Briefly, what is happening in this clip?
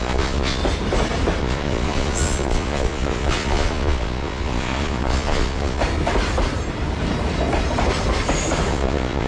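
Freight train's container wagons rolling steadily past, their wheels clicking rhythmically over the rail joints.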